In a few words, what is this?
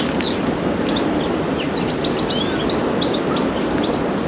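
songbird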